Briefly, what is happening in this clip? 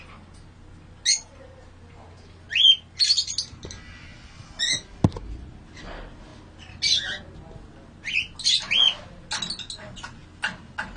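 Lovebirds calling: shrill squawks and chirps in quick clusters, with short pauses between them.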